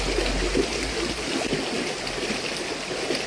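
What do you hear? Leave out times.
Shallow woodland stream trickling steadily over stones, with a few short soft taps or knocks.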